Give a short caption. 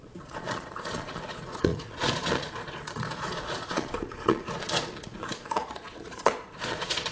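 Weimaraner eating dry kibble from a plastic bowl with an anti-gulping ball in it: a fast, irregular clatter of kibble and ball knocking against the plastic, with a few louder knocks.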